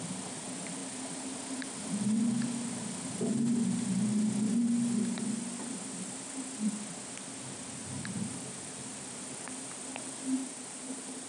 wires grown into a maple
this maple tree in Southern Estonia houses a frog and a hornet nest. metal cord tied around its trunk have now grown into its bark. contact mics on the cords deliver the evening wind and perhaps there are hints of the wasp nest action in the left ear...
recorded for WLD: world listening day 2011